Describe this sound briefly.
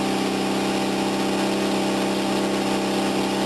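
Toyota 4K four-cylinder pushrod engine running on a newly fitted Weber 32/36 DGV twin-choke carburettor.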